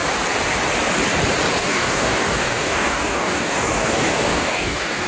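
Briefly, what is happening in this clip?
Calm sea surf: small waves breaking and washing up over a sandy beach.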